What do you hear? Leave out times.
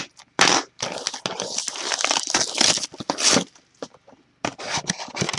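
Cardboard trading-card boxes being handled.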